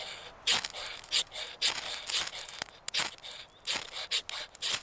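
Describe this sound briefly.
Steel knife spine scraped hard down a large ferrocerium rod (fire steel) to throw sparks onto birch-bark shavings.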